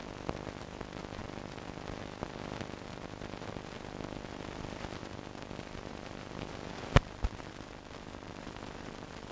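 Old film soundtrack noise: steady hiss and low hum with scattered faint crackles, and two sharp pops close together about seven seconds in.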